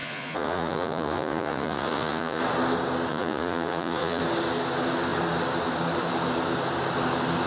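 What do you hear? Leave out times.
ATR 42-500 twin turboprop, Pratt & Whitney PW127 engines with six-bladed propellers, taxiing on the ground after landing: a steady propeller drone with a low, even hum of tones.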